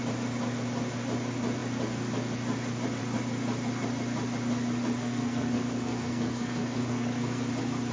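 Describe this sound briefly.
Steady mechanical hum of a running motor, low and unchanging.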